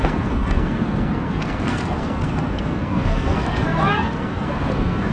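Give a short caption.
Kayak paddling on open water: water sloshing and paddle strokes around the hull, with wind rumbling on the microphone. Faint voices come through at times.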